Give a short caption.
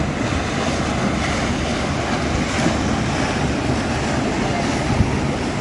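Wind buffeting the microphone over a steady outdoor rush.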